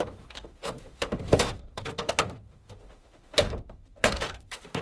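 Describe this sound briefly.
Plastic cover being pried and wrenched off the latch motor inside a 2004 Toyota 4Runner's liftgate: irregular knocks, clicks and scraping of plastic against sheet metal.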